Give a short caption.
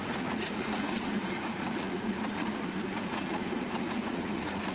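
Diesel locomotive of a Bangladesh Railway intercity express approaching and passing: the engine hums at a distance.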